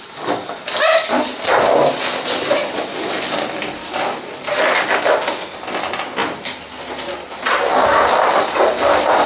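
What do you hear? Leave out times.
Latex balloons rubbing and squeaking against each other and the fingers as a freshly pumped-up inner balloon is knotted and the nested balloons are handled, in irregular bursts.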